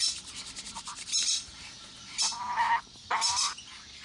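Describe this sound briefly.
A young African grey parrot squawking over and over while held wrapped in a towel.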